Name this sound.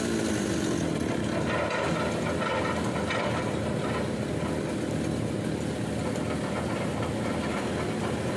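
chainsaw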